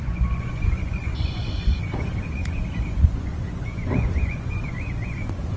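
Wind rumbling on the microphone outdoors, with a faint thin high tone that wavers up and down a few times past the middle.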